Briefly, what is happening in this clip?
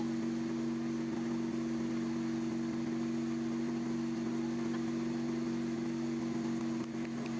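Fire truck engine running at a steady speed, a loud unchanging low hum.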